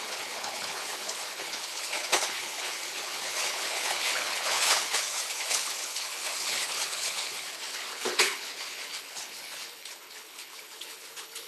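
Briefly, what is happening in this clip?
Motorised LEGO trains running on plastic track.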